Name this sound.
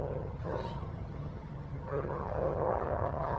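dogs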